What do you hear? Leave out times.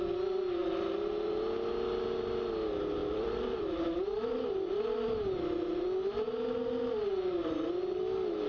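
FPV drone's electric motors and propellers whining, recorded by its onboard camera; the pitch wavers up and down constantly as the throttle changes, dipping sharply a few times, with a low rumble of air rushing past underneath.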